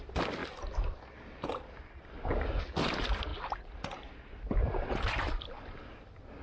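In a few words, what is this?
wading footsteps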